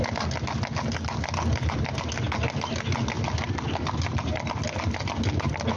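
Two-horse cart rolling along an asphalt road: a steady low rumble of the wheels, with hooves clopping and the harness chains and drawbar clinking and knocking throughout.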